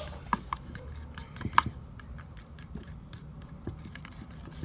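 A utensil stirring thick glue slime mixture with water just added, in a plastic tub: faint, irregular scrapes and small clicks against the plastic, with a sharper click a little under two seconds in.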